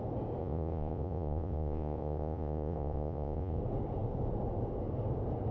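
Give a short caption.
A train running on the tracks: a steady, even rumble.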